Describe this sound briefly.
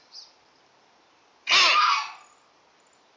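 A capybara giving short, gruff alarm barks at a cat: a few faint ones.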